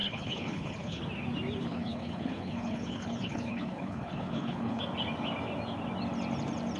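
Small birds chirping over a steady outdoor background. Several times, a quick run of high, short descending notes repeats in a cluster.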